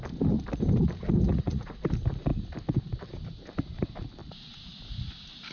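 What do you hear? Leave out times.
Footsteps on a concrete sidewalk during a dog walk, a steady run of short hard steps.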